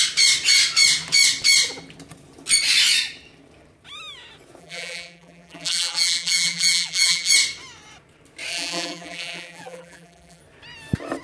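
Alexandrine parakeet squawking in two fast runs of short harsh calls, about seven a second, each run lasting about two seconds. Softer single calls come between the runs.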